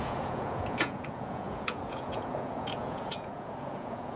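Irregular sharp clicks and clinks of a hand wrench working the AC compressor's upper mounting bolt, over a steady low background noise. The loudest click comes about a second in.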